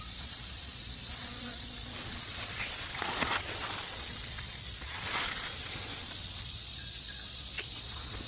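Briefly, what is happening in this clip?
Steady, high-pitched insect chorus of a tropical forest, droning without a break.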